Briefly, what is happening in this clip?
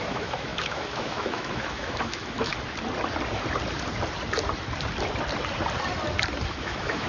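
Rowed boat moving over calm water: a low, even wash of water with scattered faint knocks and clicks.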